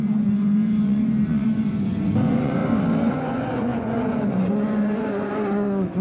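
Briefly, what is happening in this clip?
Several rallycross cars racing, their engines revving up and falling back through gear changes as they take corners, more than one engine note at a time. The sound shifts abruptly several times as the scene cuts to another part of the race.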